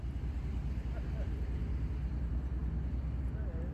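Steady low rumble of idling truck engines, with a constant low hum underneath.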